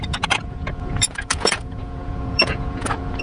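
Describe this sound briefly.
Metal hand tools and parts clinking and knocking at irregular intervals as sockets, a torque wrench and a sprocket-holding tool are handled at the cam sprockets of a Subaru EJ25 engine.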